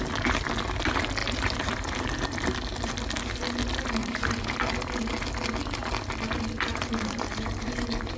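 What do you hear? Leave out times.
Chicken stew in coconut milk with cassava leaves bubbling at a boil in a rice cooker pot: a steady hiss with scattered pops of bursting bubbles.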